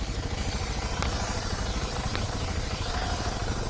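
Off-road motorcycle engine idling with a steady low pulsing, with two sharp clicks about a second and two seconds in.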